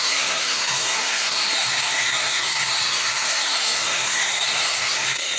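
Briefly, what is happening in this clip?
Electric polisher with a foam polishing pad running at steady speed, buffing the painted sheet-metal door of a cabinet: an even motor hum with a faint high whine.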